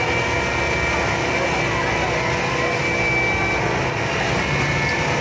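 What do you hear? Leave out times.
A motor engine running steadily and close, a continuous hum with some faint steady whines above it.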